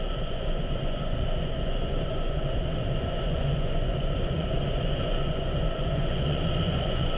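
2017 Honda Africa Twin's parallel-twin engine running at a steady cruise, mixed with wind and road noise, with no gear changes or revs.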